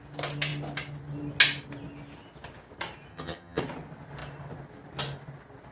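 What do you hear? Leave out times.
Irregular clicks, taps and knocks of a power steering high-pressure hose and its metal line being worked down through a car's engine bay, rubbing and knocking against the parts around it.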